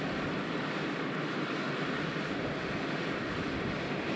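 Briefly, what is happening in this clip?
Fire engine running steadily: a constant rumble with a rushing hiss.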